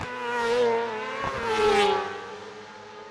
Scarborough, UK - motorcycle road racing 2012 ...
Sidecar practice ... Ian Watson Spring Cup ... Olivers Mount ... Scarborough ... binaural dummy head ... grey breezy day ...
15 April 2012, 09:44